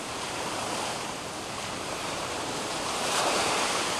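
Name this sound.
ocean waves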